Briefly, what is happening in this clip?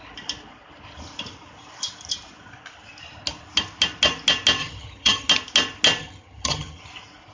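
A metal serving spoon or ladle knocked against the rim of an aluminium cooking pot, knocking off rice as it is layered over the chicken masala for biryani.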